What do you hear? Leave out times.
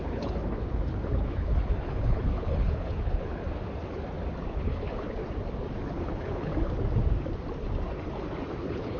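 Small stream running over its bed: a steady rush of flowing water.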